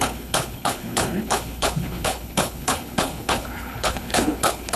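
Chiropractic adjusting hammer tapping on a metal stylus held against the shoulder: a steady run of sharp taps, about three a second, quickening near the end. It is a percussive adjustment meant to loosen the shoulder joint.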